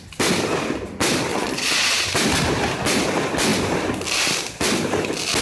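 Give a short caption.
Fireworks display: aerial shells going off in a rapid, continuous barrage of bangs and crackling.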